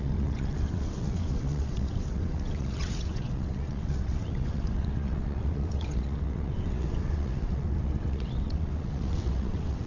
Greenwich, UK - Pigeons Nesting by the Lapping Thames
Recorded with a stereo pair of DPA 4060s and a Marantz PMD661.
London, UK, 24 January 2017, 16:25